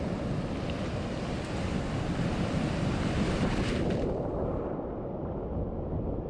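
Ocean surf breaking and washing over a camera held at the waterline: a rushing hiss of breaking water and spray that builds, then cuts off abruptly about four seconds in, leaving a lower churning of foam.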